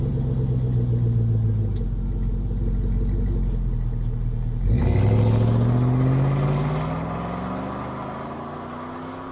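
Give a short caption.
2001 Chevy Suburban's V8 idling through a Flowmaster Delta 50 muffler.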